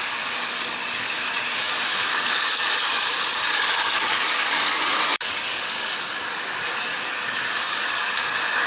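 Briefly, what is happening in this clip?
Heavy sudden downpour hissing steadily, mixed with the rush of the swollen, muddy river pouring over a weir.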